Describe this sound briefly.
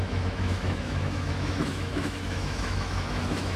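New Mexico Rail Runner commuter train passing at speed, its bilevel coaches rumbling and clattering by on the rails.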